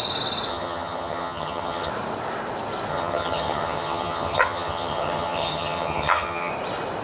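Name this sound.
turkey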